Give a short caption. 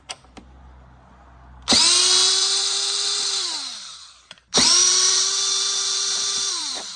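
Cordless drill-driver backing out motorcycle body panel screws.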